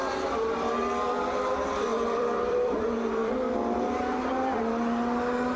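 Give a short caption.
A pack of Formula 1 cars' turbocharged V6 engines running at reduced pace behind the safety car on a wet track, many engine notes overlapping and sliding up and down in pitch as the cars pass.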